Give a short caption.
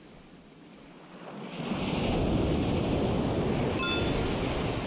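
Small surf breaking on a sandy beach.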